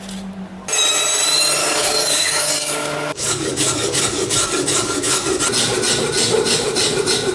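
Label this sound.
wood rasp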